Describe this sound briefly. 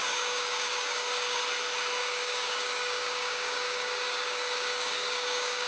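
Handheld power sander running steadily.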